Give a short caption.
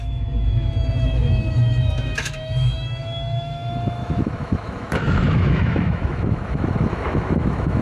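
Crew compartment of an M1 Abrams tank turret.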